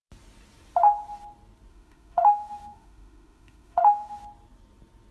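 A bell-like ding sounds three times, evenly spaced about a second and a half apart, each identical strike ringing out briefly and fading.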